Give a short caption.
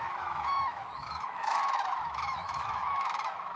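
A large flock of sandhill cranes calling, many birds at once, so their calls overlap into a dense, continuous chorus as they fly off.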